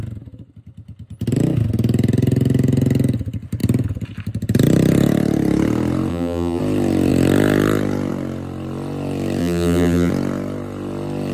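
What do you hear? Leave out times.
A 250Z motorcycle engine revving hard with the bike held in place for a burnout on its worn rear tyre.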